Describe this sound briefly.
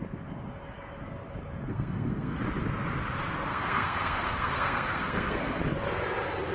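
Twin-engine regional jet with rear-mounted turbofans flying low overhead on departure.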